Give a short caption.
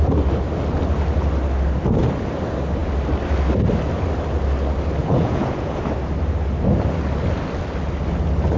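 Boat with quad outboard motors running through choppy inlet waves.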